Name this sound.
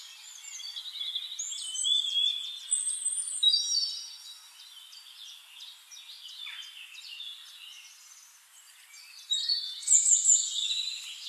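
songbird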